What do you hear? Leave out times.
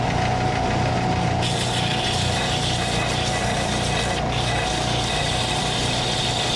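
Belt sander motor running steadily with a constant hum.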